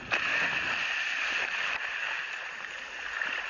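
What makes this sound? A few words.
water splash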